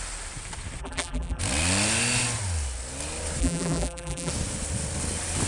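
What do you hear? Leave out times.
Snowmobile engine running and being revved, its pitch rising and falling several times as the machine pulls away and climbs a snowy slope.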